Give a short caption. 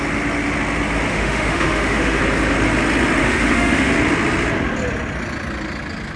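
JCB 3CX backhoe loader's four-cylinder diesel engine running as the machine drives and manoeuvres, its note wavering up and down.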